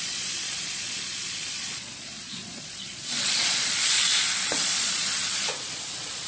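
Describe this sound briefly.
Marinated chicken pieces sizzling on a hot ridged grill plate: a steady frying hiss that jumps abruptly in level several times.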